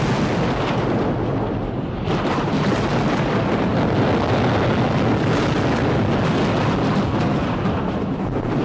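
Thunder from a storm, loud and continuous, easing briefly about two seconds in and again near the end.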